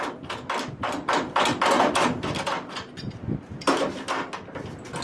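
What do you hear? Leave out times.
Repeated, irregular metal clanks and knocks as a pipe wrench grips and works a partly cut strip of steel to break it off a hay baler rail.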